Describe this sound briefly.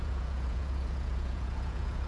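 Steady low rumble of engines and tyres in slow-moving city street traffic, close to the vehicles.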